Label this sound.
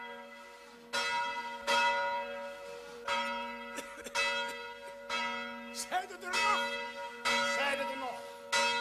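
church bell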